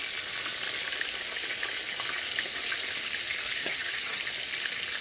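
Breaded oysters deep frying in hot vegetable oil in a steel plow-disc discada: a steady sizzle with small scattered crackling pops.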